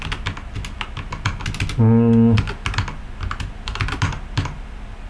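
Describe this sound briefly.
Typing on a computer keyboard: a run of irregular keystrokes.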